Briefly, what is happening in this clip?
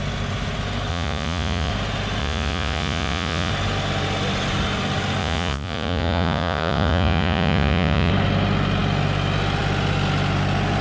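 John Deere 5065E tractor's diesel engine running steadily under load as it pulls a disc harrow through the soil.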